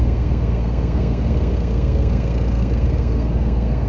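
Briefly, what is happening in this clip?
Motor vehicle engine idling steadily, a low even hum with street traffic noise around it.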